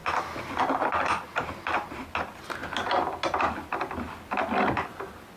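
Hex key turned by hand in the hex socket of an M8 threaded coupling, driving the threaded rod of a home-made height adjustment on a Bosch POF 1200 AE plunge router: a run of irregular small metallic clicks and rattles as the key and rod turn.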